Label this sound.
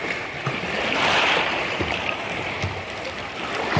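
sea waves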